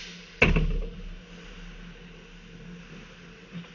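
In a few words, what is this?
hockey puck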